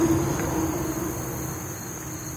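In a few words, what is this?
rifle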